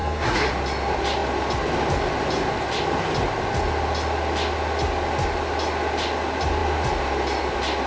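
Conventional inline duct fan running at full speed, a steady low hum under a rush of air, loud enough to read about 69 dB on a sound meter held beside it.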